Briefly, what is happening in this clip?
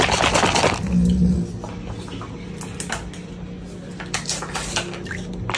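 Brief street noise, cut off sharply.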